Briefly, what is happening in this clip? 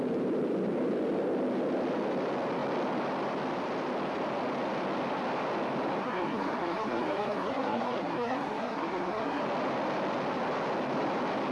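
Steady roar of Fiat G.91 jet fighters' engines in flight, with no single blasts standing out.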